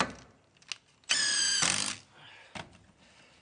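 A cordless impact driver runs for just under a second with a steady high whine, driving a screw into a 2x4 wooden block. A sharp knock comes shortly before it and a short click after.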